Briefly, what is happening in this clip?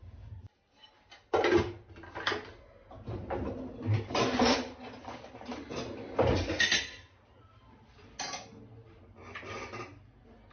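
Metal pots, lids and utensils clattering and scraping in irregular bursts as they are handled on a stovetop.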